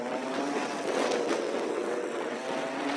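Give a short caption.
Motor vehicle engine running while driving.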